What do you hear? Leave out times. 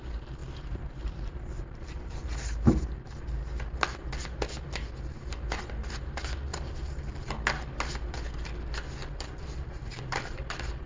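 A deck of tarot cards being shuffled by hand: a long, irregular run of light clicks and scrapes as the cards slide and snap against each other, with a card set down on the table. A steady low hum runs underneath.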